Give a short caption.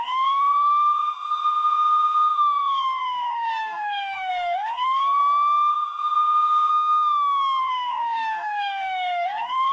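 Police siren wailing: each cycle climbs quickly, holds a high note.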